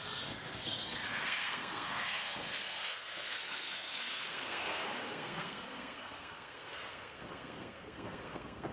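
MiG-29's twin turbofan engines on landing approach, passing low overhead with gear down. Steady jet noise swells to a peak about four seconds in, with a high turbine whine that falls in pitch as the jet passes, then settles back to a steady rumble.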